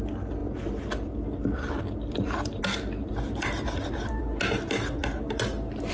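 Metal spoon clinking and scraping against a ceramic plate while food is scooped up: a series of sharp, irregular clinks over a low steady hum.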